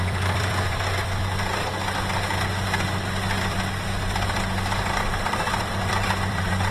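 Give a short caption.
Kubota DC-70 Plus combine harvester's diesel engine running steadily as the machine cuts and threshes rice: a loud, continuous low drone.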